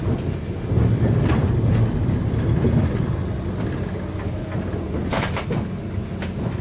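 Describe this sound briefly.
Steam locomotive cab on the move: a steady low rumble of the running locomotive.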